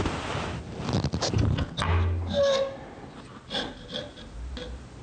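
Derailleur hanger alignment gauge being handled and swung around a bicycle's rear wheel: uneven rubbing and scraping of the tool against the tyre and rim, with several sharp metal clicks and a brief ringing squeak about two and a half seconds in.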